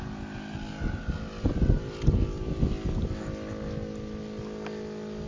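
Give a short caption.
Radio-controlled aerobatic model plane's motor and propeller running in flight, a steady even tone that holds on as the gusts die away.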